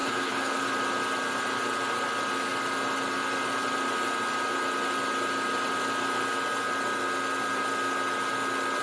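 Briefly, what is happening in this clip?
Milling machine spindle running a boring head that is cutting a drilled hole out to its final diameter: a steady machine drone with a constant high whine.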